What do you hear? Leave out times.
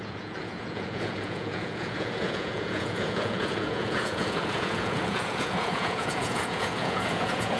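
A heritage passenger train's coaches rolling past, wheels clicking steadily over the rail joints.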